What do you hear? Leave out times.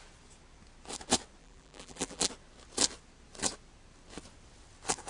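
A felting needle stabbing into merino wool on a felted head.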